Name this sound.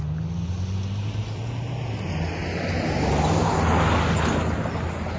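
car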